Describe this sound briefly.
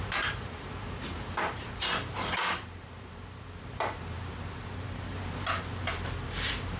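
Metal hand tools (sockets and extension bars) clinking and clanking as they are handled on the steel lift table and put to the scooter's drivetrain cover. The clanks come at irregular intervals, ending in a quick run of four, over a steady low hum.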